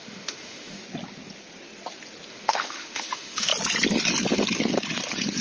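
Shallow muddy water trickling and splashing as hands work in it and scoop into a steel bowl: a few small splashes at first, then louder, busier sloshing from about three and a half seconds in.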